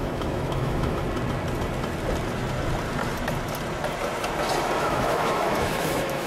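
Car driving slowly, its engine and tyre noise heard from inside the cabin, with a few light clicks.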